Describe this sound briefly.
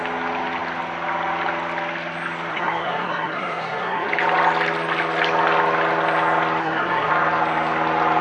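A steady engine drone, a hum of several even tones that slowly grows louder.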